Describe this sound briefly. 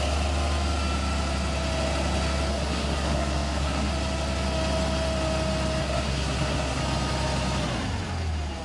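Propane-fuelled Clark forklift engine running as the truck drives.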